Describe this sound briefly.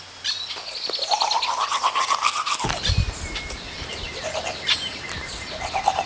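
Birds chirping and calling, with a person brushing their teeth close by in quick scrubbing strokes.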